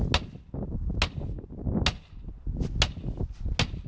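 A police baton striking a Ford Crown Victoria's window glass five times, about once a second, in sharp hard hits. The glass holds and does not shatter.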